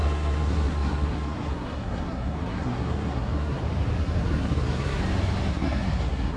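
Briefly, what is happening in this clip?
Steady road-traffic noise: car engines and tyres running past.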